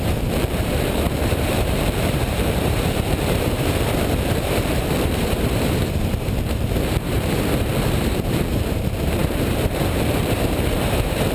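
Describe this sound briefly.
Steady airflow rushing over the microphone of a camera mounted on a hang glider in flight, a loud, unbroken wind noise.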